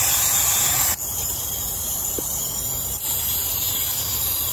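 Garden-hose spray nozzle showering water onto the potting soil of herb containers: a steady hiss of spray that gets quieter after about a second.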